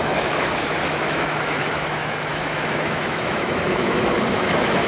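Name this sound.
wind and water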